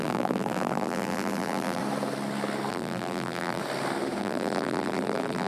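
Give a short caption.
Airbus helicopter in flight, its turbine and rotor running loud and steady, with a continuous whine over the rotor noise.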